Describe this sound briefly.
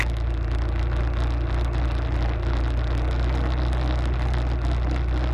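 Arctic Cat ATV engine running steadily while riding.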